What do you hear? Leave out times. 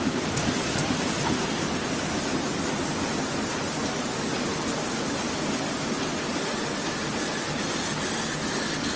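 1993 Heidelberg Speedmaster SM 102 multi-colour sheetfed offset press running, a loud, steady mechanical din with no pauses.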